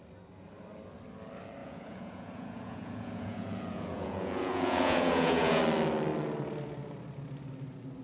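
A formation of North American T-6 Texans with Pratt & Whitney R-1340 radial engines makes a flyby. The engine drone builds, peaks about four and a half to five and a half seconds in, then falls away with its pitch dropping as the planes pass.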